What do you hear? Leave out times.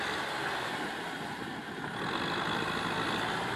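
Tractor engine running under load while the tractor pulls a disc plough through deep, wet mud, with the churning of mud and water mixed in. The sound dips and swells a few times.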